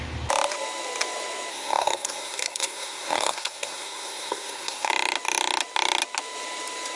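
Wooden panels being handled and fitted together during a glue-up: short scraping and knocking sounds, with a cluster of three longer scrapes about five to six seconds in.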